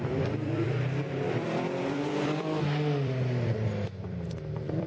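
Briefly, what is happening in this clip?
Subaru Impreza rally car's flat-four boxer engine revving hard and falling back over and over as it accelerates and slows through a tight course, its pitch climbing and dropping with each burst.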